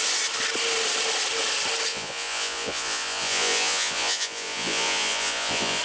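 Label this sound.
angle grinder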